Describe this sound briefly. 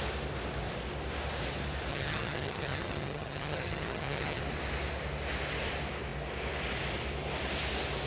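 Paddle boat under way: a steady low engine hum beneath water rushing past the hull and wind on the microphone.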